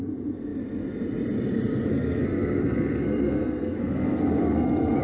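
Low, dark rumbling drone of a film soundtrack, with faint sustained high tones above it, swelling slightly after about a second.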